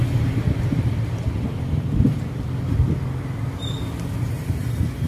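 Road traffic noise: a steady low rumble of vehicles.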